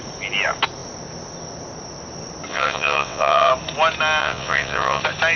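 Voice transmission over a railroad scanner radio, starting about three seconds in, over a steady high-pitched drone of insects.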